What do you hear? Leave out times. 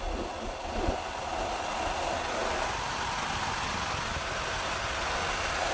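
Steady running noise inside a Mercedes truck cab: the diesel engine idling while the under-dash 24 V air conditioner's blower runs, giving a constant rush of air over a low hum.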